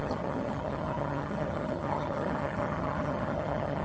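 Steady machinery hum and low rumble from a Disney cruise ship passing close by, with one constant mid-pitched tone running through it; the rumble grows a little near the end.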